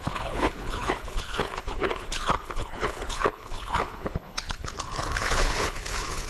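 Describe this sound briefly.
Close-miked crunching of freezer frost being chewed and bitten.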